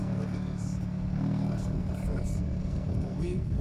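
A car engine idling steadily with a low, constant hum, with faint voices over it.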